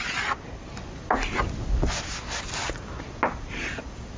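Chalk drawing long curved strokes on a chalkboard, scraping in stretches, with a few sharp taps where the chalk strikes the board.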